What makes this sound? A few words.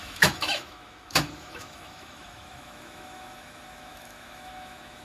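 video tape recorder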